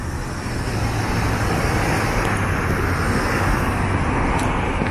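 Road traffic: cars driving through a city intersection, a steady wash of tyre and engine noise.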